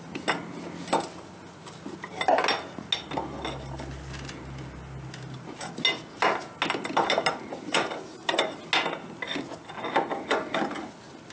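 Ratchet wrench clicking in short, uneven runs as the nut on a mower engine's oil drain tube fitting is tightened down over a new O-ring to stop an oil leak.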